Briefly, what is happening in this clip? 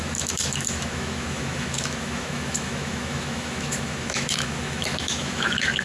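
Crab-leg shells being cracked and pulled apart by hand, with irregular sharp cracks and snaps and some chewing of the crab meat. A steady low hum runs underneath.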